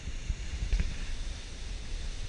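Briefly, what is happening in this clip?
Steady hiss of water falling from a cliff onto the ice cone of a partly frozen waterfall.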